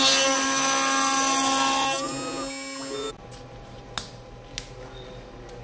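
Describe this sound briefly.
CNC router spindle whining at a steady pitch while its bit cuts yew wood.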